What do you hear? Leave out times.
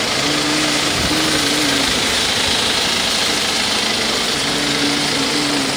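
Vehicle engine idling under a steady hiss.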